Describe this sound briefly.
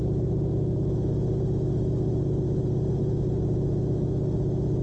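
Harvard trainer's radial engine droning steadily, heard from inside the cockpit.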